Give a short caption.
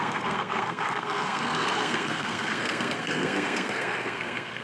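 HO scale model train running on its track: a steady whir of the small electric motor and wheel noise, louder as the train passes close.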